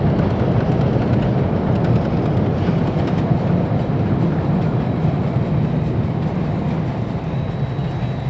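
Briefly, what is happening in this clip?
Long passenger train hauled by DA-class diesel locomotives rolling past on the rails with a steady clatter.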